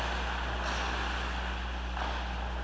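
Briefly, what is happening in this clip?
Steady low hum under an even wash of indistinct background noise, with no clear impacts or words.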